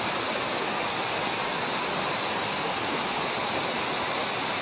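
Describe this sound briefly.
Rushing water of a mountain stream running high after rain.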